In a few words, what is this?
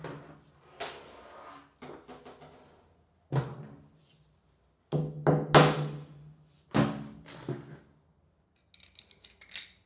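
hammer drill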